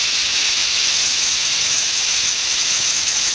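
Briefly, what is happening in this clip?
Loud, steady wind rush and hiss over the microphone of a camera mounted on a moving motorcycle, drowning out the engine.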